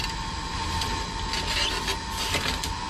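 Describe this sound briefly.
Clicks and clatter of a folding electric bike being unfolded and set up.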